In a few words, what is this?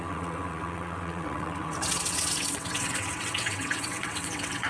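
frying oil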